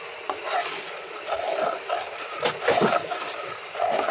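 A metal fork stirring thin liquid in a metal kadai, scraping against the pan with a few sharp clicks, over a steady hiss.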